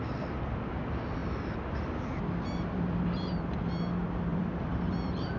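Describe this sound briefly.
Outdoor waterside ambience: a steady background hiss.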